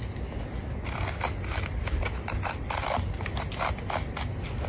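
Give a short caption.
A Helle Eggen knife with a Sandvik 12C27 stainless steel blade shaving curls down a stick of wood to make a feather stick: repeated short scraping strokes at an uneven pace, with brief pauses between runs.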